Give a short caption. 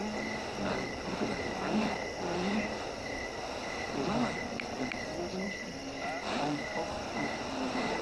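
Cricket chirping steadily in the background, evenly spaced high chirps.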